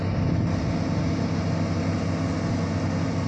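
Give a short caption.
Steady drone of a pontoon excavator's diesel engine running under load while driving a hydraulic slurry dredge pump.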